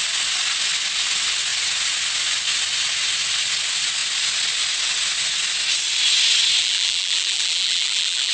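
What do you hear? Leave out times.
Pieces of beef skin deep-frying in a pan of hot oil for chicharon.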